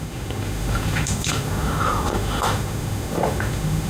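Close-miked mouth sounds of a person drinking from a glass: a few swallows and small wet mouth clicks.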